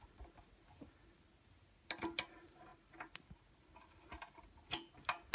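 Pliers clicking and tapping against the carburettor fittings and fuel pipe clamp of a small engine: scattered small metallic clicks with quiet gaps, a cluster of louder clicks near the end.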